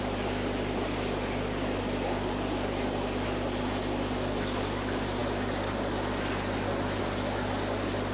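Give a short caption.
Aquarium pump and water circulation running: a steady rush of moving water with a constant low hum underneath, unchanging throughout.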